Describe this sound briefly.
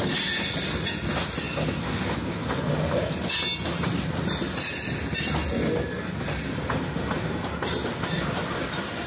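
Freight train of covered hopper cars rolling past close by: a steady rumble of steel wheels on rail, with high-pitched wheel squeals that come and go many times.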